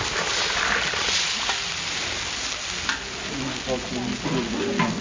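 Sumalak (sprouted-wheat porridge) cooking in a big cauldron and being stirred: a loud, steady sizzling hiss, with a few sharp knocks about one and a half, three and five seconds in.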